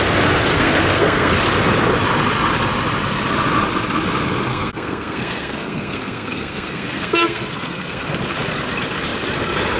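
A vehicle horn gives one short toot about seven seconds in, over a steady noisy outdoor background.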